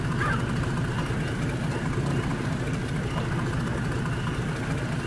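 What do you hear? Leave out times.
Steady low motor drone.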